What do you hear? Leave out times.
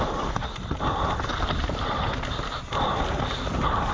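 Wind buffeting the microphone of a mountain bike rider moving at speed, with steady rough trail noise underneath.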